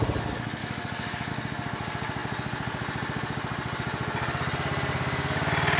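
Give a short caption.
Small engine of a machine pulling a no-till seed planter, running steadily.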